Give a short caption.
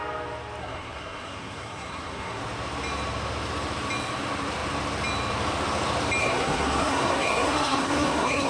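CSX freight train's diesel locomotive sounding its horn for a grade crossing: four blasts.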